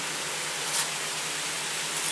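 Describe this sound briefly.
Steady rushing noise inside a moving cable-car gondola cabin.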